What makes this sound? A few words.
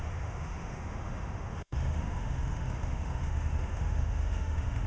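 tow tractor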